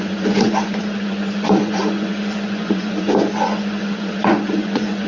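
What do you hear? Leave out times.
Cleaver-style knife cutting brinjals into strips on a wooden chopping board.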